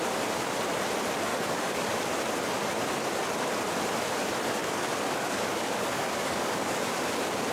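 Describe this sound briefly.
Shallow mountain creek rushing over rocks and around boulders in a steady, unbroken wash of water noise.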